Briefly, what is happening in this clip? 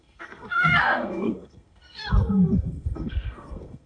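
Lion cubs calling.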